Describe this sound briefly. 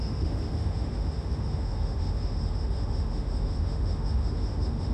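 Insects, likely crickets, chirping in a steady, rapid even pulse throughout.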